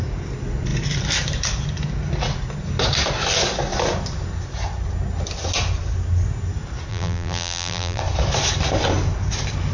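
Light, irregular rustles and scrapes of paper knife boxes and a bubble-wrap liner being handled and slid across a wooden table, with a sharp tick about five and a half seconds in.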